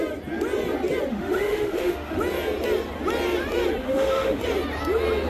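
A large concert crowd shouting and cheering, many voices overlapping at once.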